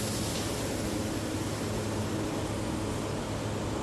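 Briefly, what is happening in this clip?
Miami Metromover people-mover car in motion, heard from inside: a steady hum of the drive with running noise.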